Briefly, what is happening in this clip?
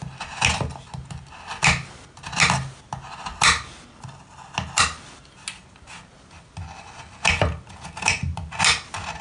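A chef's knife slicing and chopping through a crumbly Lush bubble bar.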